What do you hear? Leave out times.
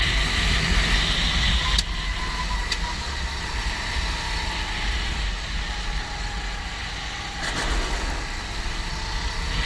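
Go-kart engine running at race speed, its pitch rising and falling slowly, with brief drops in level a few times, as when easing off for corners.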